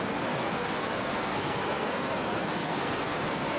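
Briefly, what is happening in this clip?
Whitewater rapids rushing steadily, an even roar of churning water with no breaks.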